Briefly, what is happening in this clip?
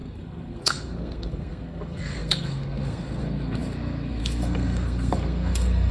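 Close-up wet, squishy chewing of a mouthful of rice.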